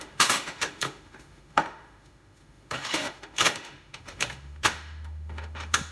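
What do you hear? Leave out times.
Portable butane stove having its empty gas canister swapped: a run of sharp metallic clicks and clacks from the cartridge, its latch and the control knob.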